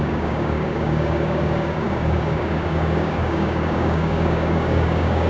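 Berns Air King 20-inch reversible box fan running: a steady motor hum under the rush of air from its spinning blades, growing a little louder over the few seconds.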